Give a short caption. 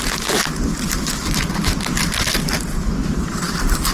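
Irregular crackling and rustling, like dry material being crushed or handled.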